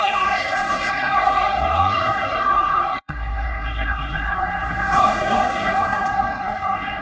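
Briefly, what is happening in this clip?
Italian fire engines' two-tone sirens sounding as the trucks pass, the note switching back and forth between a high and a low pitch, with a truck engine running underneath. The sound breaks off abruptly a few times between passes.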